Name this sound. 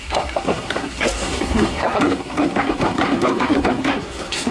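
hammer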